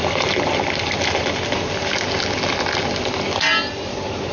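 A cat meowing loudly, once about three and a half seconds in and again at the very end, over a faint steady crackling.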